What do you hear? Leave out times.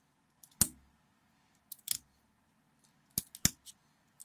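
Plastic building bricks being pressed together and handled by hand.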